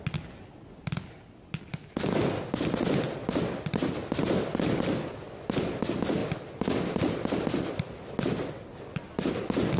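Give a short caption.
Fireworks display.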